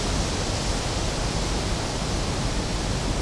berlin wall of sound-s.e. of the eiskeller. j.dickens160909
Berlin, Germany